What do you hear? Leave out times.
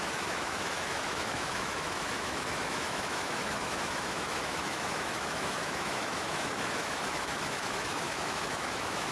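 Heavy rain pouring down, a steady dense hiss of drops splashing on waterlogged ground.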